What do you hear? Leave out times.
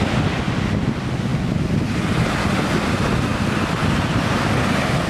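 Small sea waves breaking and washing up over a sand-and-shingle shore in a continuous surf wash, with wind buffeting the microphone.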